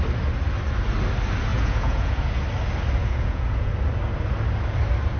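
Steady engine and road rumble of a moving baht bus, a songthaew pickup-truck taxi, heard from a rider's seat.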